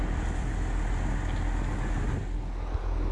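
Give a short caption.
Volvo motor grader's diesel engine running steadily under load, with gravel scraping and crunching under the moldboard blade and tyres as it grades.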